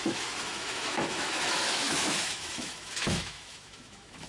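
Handling noise from a big gift box being opened: a few sharp knocks, a brief tearing or rustling swell, and a heavy thump about three seconds in.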